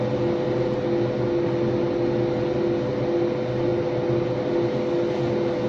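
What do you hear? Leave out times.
MOPA fiber laser marking machine running while it colour-marks stainless steel: a steady hum with two held tones, the lower one faintly pulsing.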